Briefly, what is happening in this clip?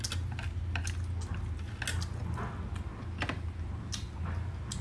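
Close-up eating sounds: chewing and crunching of roast pork, with chopsticks and a metal spoon clicking and tapping against a ceramic plate, in scattered sharp clicks. A steady low hum runs underneath.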